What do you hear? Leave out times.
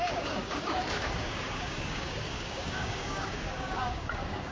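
Street ambience in a busy pedestrian shopping street.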